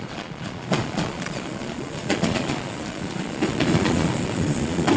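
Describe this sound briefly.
Stadler FLIRT electric multiple unit (EN75) pulling out of the station, its wheels clicking over rail joints and points.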